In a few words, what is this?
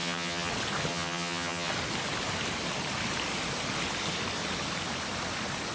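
river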